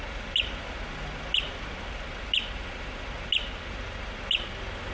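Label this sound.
traffic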